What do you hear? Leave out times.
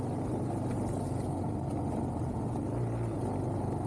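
Motorcycle engine running steadily while riding, a constant low drone with no change in revs.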